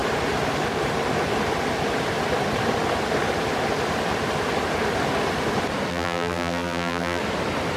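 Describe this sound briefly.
Steady rush of flowing water from a stream.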